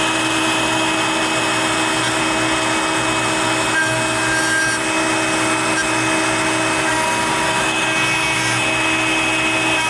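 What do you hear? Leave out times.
CNC router spindle running at steady high speed while its 60-degree V-bit carves a wooden plaque. It makes a loud, unbroken whine of several steady pitches over the hiss of the bit cutting wood.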